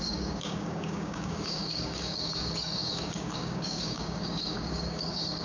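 Baby macaque nibbling a crispy white snack: scattered small crunches and clicks, over a thin, high background sound that comes and goes.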